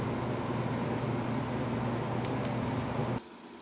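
Bridgeport vertical milling machine running steadily, its motor and spindle humming with the end mill turning, with two faint ticks a little after two seconds in. The sound cuts off abruptly about three and a half seconds in, leaving quiet room tone.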